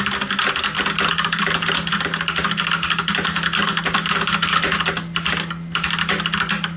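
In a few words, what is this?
mechanical keyboard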